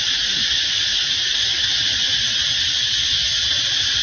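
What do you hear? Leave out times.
Steady, high-pitched chorus of insects: a shrill, continuous buzz that holds unchanged in pitch and level.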